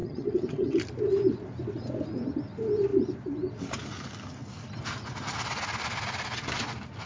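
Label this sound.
pigeon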